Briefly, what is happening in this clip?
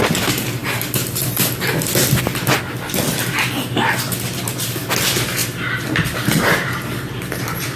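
A Lhasa Apso and a Shih Tzu play-wrestling: short dog vocal sounds mixed with scuffling and paws scrabbling on a wooden parquet floor. Sharp clicks and knocks come at irregular moments.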